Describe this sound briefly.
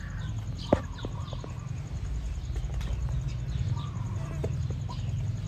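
Chickens at feed.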